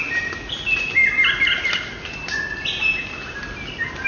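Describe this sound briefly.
A group of crimson rosellas singing and chattering.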